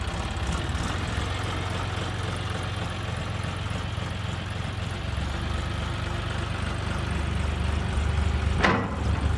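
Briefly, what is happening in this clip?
John Deere 5310 tractor's three-cylinder diesel engine running steadily while it works the front loader's hydraulics.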